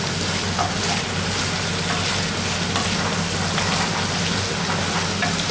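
Chicken pieces sizzling in a pan of tomato sauce with chilies and garlic, stirred with a wooden spoon: a steady crackling sizzle with small ticks and one sharper knock about three seconds in.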